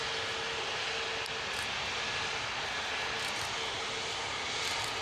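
Airbus A321neo jet engines running as the airliner taxis: a steady rush with a whine that is strongest at the start and comes and goes.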